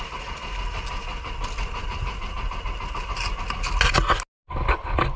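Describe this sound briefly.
Fishing boat's engine running steadily.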